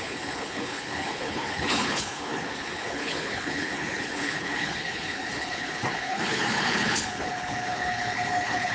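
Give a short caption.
Steam locomotive 30541, a Southern Railway Q class 0-6-0, rolling slowly tender-first, with a thin steady squeal from its wheels on the rails.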